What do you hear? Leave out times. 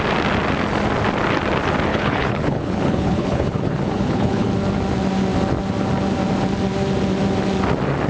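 Multirotor drone's motors and propellers buzzing steadily at one pitch, picked up loud and close by the drone's onboard camera.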